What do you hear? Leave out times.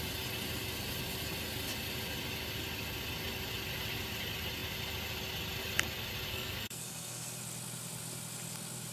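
Heavy rain pouring down steadily, with a car engine idling close by.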